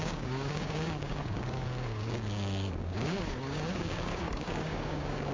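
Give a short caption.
Yamaha YZ125 two-stroke single-cylinder motocross engine ridden hard, its revs climbing and dropping again and again.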